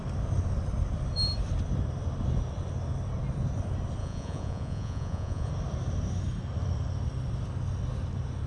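Wind buffeting the microphone: a loud, steady low rumble, with a brief high chirp about a second in.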